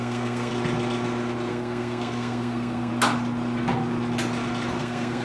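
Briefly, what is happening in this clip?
Garage door opener motor running steadily as the sectional door lowers.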